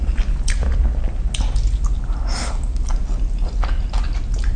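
Close-miked chewing of chicken pad thai: irregular soft, wet mouth smacks and clicks as the noodles and chicken are chewed.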